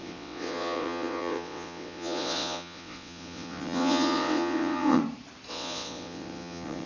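Cattle mooing: two drawn-out calls that rise and fall in pitch, the second louder, with a lower, steadier moo starting near the end.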